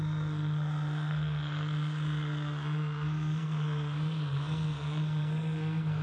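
Volvo BM 810 pulling tractor's diesel engine running hard at a steady high speed under full load while dragging the pulling sledge, with a brief dip in pitch about four seconds in.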